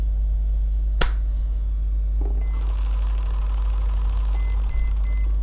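A single sharp click, then from about halfway a steady electric buzz with a few short high beeps, all over a low steady hum.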